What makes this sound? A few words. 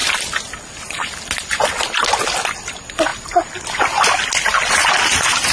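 water splashing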